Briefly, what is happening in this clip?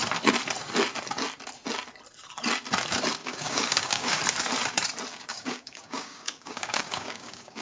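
Foil-lined potato chip bag crinkling and rustling as a hand rummages through the chips, with many crisp clicks.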